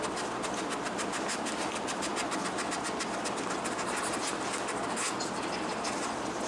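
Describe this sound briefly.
Small dog pawing and nosing at a treat-stuffed sock toy on carpet.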